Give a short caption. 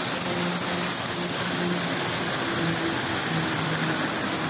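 Model trains running on a model railway layout, a TGV Sud-Est trainset and an NS Class 1200 locomotive among them: small electric motors hum and wheels roll over the track with a steady hiss. The hum shifts up and down in pitch, over a constant high whine.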